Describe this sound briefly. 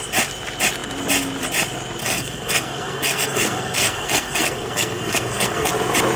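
Elephant-brand Photo Flash strobe firework burning: a steady fizz.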